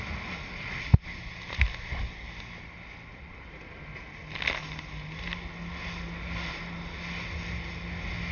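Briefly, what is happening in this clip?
Jet ski engine running steadily under wind and water spray, with a few sharp knocks as it crosses waves.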